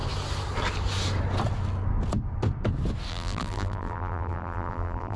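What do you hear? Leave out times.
Clicks, knocks and rattles from a vehicle's doors and fittings being worked by hand, over a steady low rumble.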